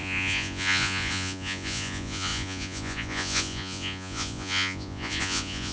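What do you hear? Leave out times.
A cat chewing on a toothbrush.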